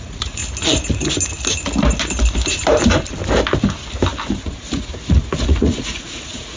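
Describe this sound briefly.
Young goats eating grain from a hand and a plastic feed tub: scattered soft crunching, rustling and small taps.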